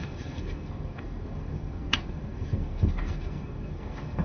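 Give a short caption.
Cooking handling sounds.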